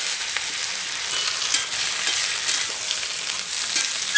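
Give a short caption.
Mixed vegetables and greens sizzling in mustard oil in a metal kadai while a metal spatula stirs them, with a few sharp scrapes and clinks of the spatula against the pan.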